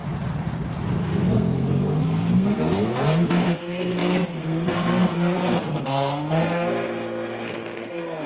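A BMW sedan's engine revving hard as the car accelerates on a wet road, its pitch climbing in several rising sweeps, with a brief drop and climb again near the end.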